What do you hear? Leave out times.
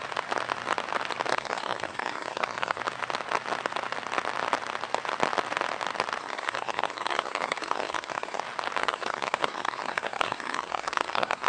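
Steady rain falling on the water of a drainage ditch and the grass around it: an even hiss of many small drop impacts that never lets up.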